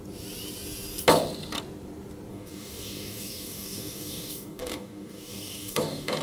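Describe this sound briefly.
A small weight on a string knocking on a tambourine's head, with the jingles rattling: a few single knocks early on.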